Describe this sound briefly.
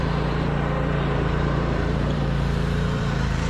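Riding lawn mower engine running steadily at a constant pitch and level.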